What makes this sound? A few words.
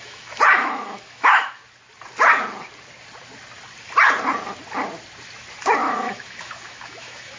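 dog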